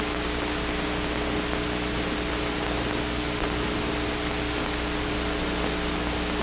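Steady hiss with a faint hum and a few faint ticks: background noise of an old film soundtrack, with no other sound.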